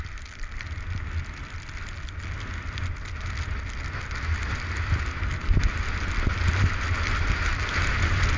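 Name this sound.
skiing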